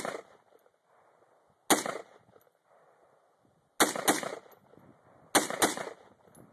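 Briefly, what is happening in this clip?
Bushmaster AR-15 rifle fired semi-automatically, about ten shots, each a sharp crack with a short echo: two single shots.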